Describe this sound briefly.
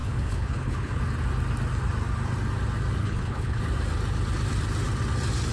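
Steady low motor-vehicle engine rumble under a continuous hiss of rain.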